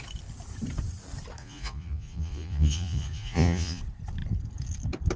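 Wind rumbling on the microphone and water lapping at a small fishing boat's hull, with scattered light clicks and taps.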